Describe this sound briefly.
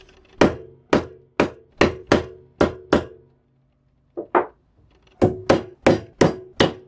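A hammer striking a small steel hollow hole punch to punch holes through a thin magnetic whiteboard sheet.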